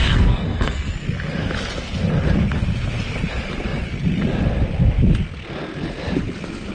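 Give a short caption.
A mountain bike rolling along dirt singletrack: a steady rumble of tyres on the trail with the bike rattling, and several sharp knocks from bumps.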